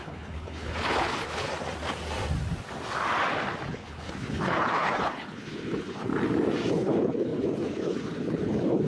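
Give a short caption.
Wind buffeting the microphone of a downhill skier, with skis scraping and hissing over packed snow.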